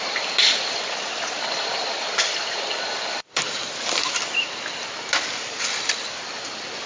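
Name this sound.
hoe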